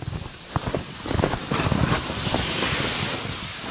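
Boots crunching in snow, then a plastic sled sliding past over the snow, a hiss that swells about a second in and fades near the end.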